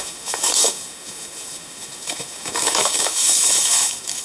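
Two sharp knocks in the first second, the second the louder, then plastic packaging crinkling as it is handled for a second or so near the end.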